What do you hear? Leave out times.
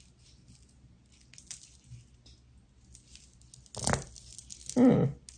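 Hands handling jewelry and its packaging: faint rustling.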